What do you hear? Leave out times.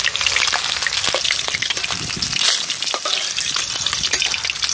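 Hot oil crackling and sizzling in a large metal karai over a wood fire, where pieces of fish have been frying, with a steady hiss full of small sharp pops.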